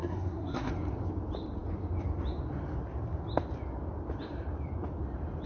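A bird gives short, high, upward-sliding chirps every second or so over a steady low rumble. There is a single sharp click about three and a half seconds in.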